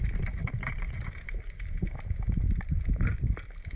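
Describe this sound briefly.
Underwater sound picked up through an action camera's housing: a low, muffled water rumble with gurgling bubbles and a few sharp knocks.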